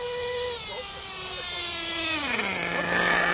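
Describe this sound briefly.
Small nitro RC truck engine running at a high, steady whine.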